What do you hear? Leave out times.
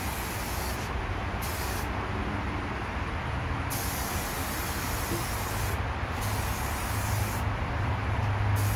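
SprayMax 2K Clear Glamour aerosol can spraying clear coat in a steady hiss, broken by many brief let-offs of the nozzle, with a low rumble underneath.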